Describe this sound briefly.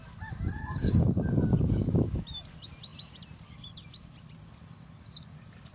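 Male red avadavat (strawberry finch) singing.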